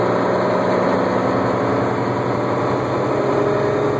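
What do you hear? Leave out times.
Steady engine hum and road noise heard from inside a vehicle's cab as it drives along the highway.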